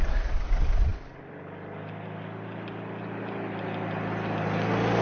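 A loud low rumble for about the first second, then a Toyota Hilux four-wheel-drive approaching on a dirt track, its engine note growing louder and rising slightly in pitch as it nears.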